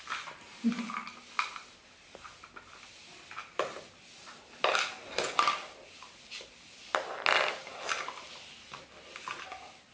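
Small plastic containers, lids and tubes knocking and scraping on a wooden floor as a baby monkey handles them: irregular clattering, with a few louder knocks.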